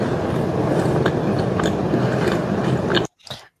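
Close-miked chewing of a mouthful of fast-food burger: steady wet mouth and chewing sounds with a few small clicks. It cuts out abruptly a little after three seconds in.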